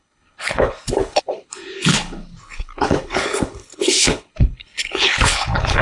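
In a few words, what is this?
book pages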